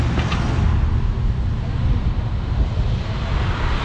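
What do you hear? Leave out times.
Wind buffeting a handlebar-mounted camera microphone on a moving bicycle, over the noise of city traffic.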